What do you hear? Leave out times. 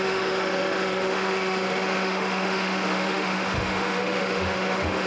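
Countertop blender running steadily at one speed, blending a creamy cheese-pie batter.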